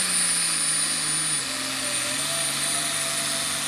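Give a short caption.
Turbocharged diesel engine of an International 1466 Pro Farm pulling tractor running flat out under load on the sled.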